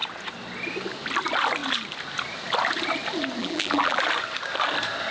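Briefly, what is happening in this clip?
Shallow stream water splashing and trickling as stones are worked loose and lifted out of it by hand, with short knocks and clatters among the rocks.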